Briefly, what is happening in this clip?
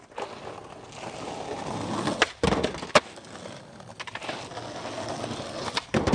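Skateboards rolling on asphalt, with several sharp pops, clacks and landing impacts as the boards hit parked cars' hoods.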